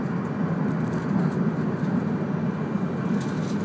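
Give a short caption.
Steady rumble of an E3-series Komachi train running on conventional Ōu Line track, heard from inside the passenger cabin, with a few faint clicks.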